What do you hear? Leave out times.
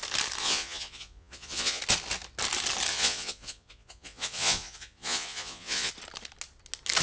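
Sealed plastic bags of LEGO pieces being handled and lifted out of their box: the plastic crinkles in irregular bursts with short pauses between them.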